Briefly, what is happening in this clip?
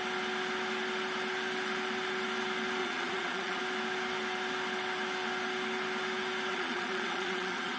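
Electric food processor motor running at a steady high speed, its blade whirling and grinding dried green onion pieces toward a powder.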